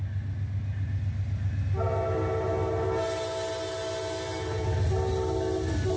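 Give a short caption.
Amtrak GE P42DC diesel locomotive approaching and passing at speed, its engine growing louder.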